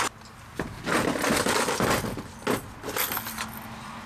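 Clear plastic tackle boxes being shifted and pulled from a shelf, the hard plastic knocking and the lures inside clattering, in several short bursts that stop about three and a half seconds in.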